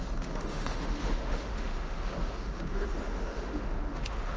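Steady wind rumble on the microphone, with faint distant voices and one sharp click near the end.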